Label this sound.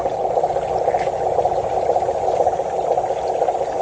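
flowing water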